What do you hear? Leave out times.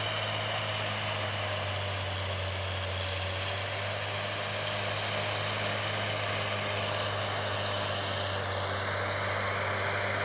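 John Deere 7800's six-cylinder diesel engine running steadily under load as the tractor pulls a mounted cultivator through the soil.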